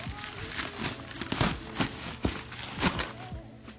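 Clear plastic wrap being crinkled and pulled off a cardboard box by hand: loud, irregular crackling rustles.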